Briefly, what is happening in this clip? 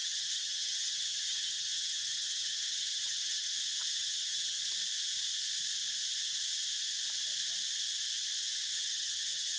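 Steady, high-pitched chorus of insects, with faint short calls now and then.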